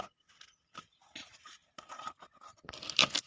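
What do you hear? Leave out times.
Close, irregular rustling, crackling and scraping of coir rope and a rubber inner-tube sleeve being handled against a plastic irrigation pipe joint, binding it so it won't leak.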